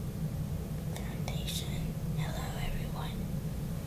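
A person whispering briefly, twice, over a steady low hum.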